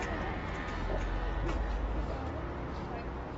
Berlin: Vermessungspunkt Friedelstraße / Maybachufer - Klangvermessung Kreuzkölln ::: 27.10.2010 ::: 14:57
Berlin, Germany, 27 October